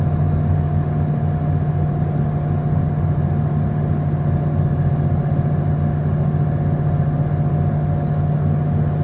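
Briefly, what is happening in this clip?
Heavy crane diesel engines running at a steady speed during a hoist: a constant low drone with a steady whine above it.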